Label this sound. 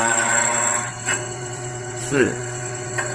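tool grinder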